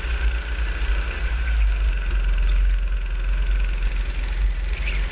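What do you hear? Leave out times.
Go-kart engine heard from onboard, its pitch rising and falling with the throttle, under heavy wind buffeting on the camera microphone.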